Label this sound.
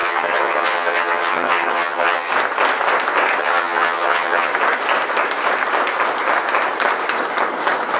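applause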